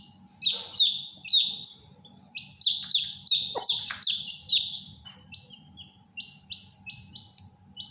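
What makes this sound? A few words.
chicks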